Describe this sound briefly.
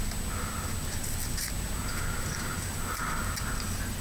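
Small handling noises from craft work: scattered light clicks and soft rustling, over a low steady hum and a faint high-pitched whine.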